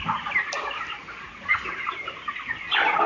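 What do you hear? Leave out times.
A large flock of 27-day-old broiler chickens peeping and clucking continuously, many small overlapping calls.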